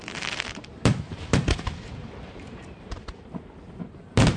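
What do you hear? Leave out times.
Japanese aerial firework shells (uchiage hanabi) bursting in quick succession.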